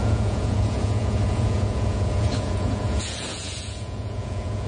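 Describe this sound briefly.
EMD SD70ACe and SD70MAC diesel locomotives, 16-cylinder two-stroke EMD 710 engines, working hard while the train barely moves: a loud, steady engine drone with a thin steady whine. The train is stalling on the grade and starting to slip its wheels.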